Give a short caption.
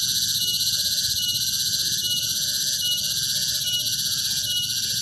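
A steady, dense chorus of high-pitched insects.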